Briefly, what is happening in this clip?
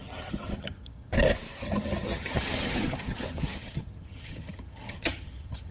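Cardboard box being handled and opened by hand: irregular scraping and rustling of the cardboard flaps and packing, with scattered clicks and knocks.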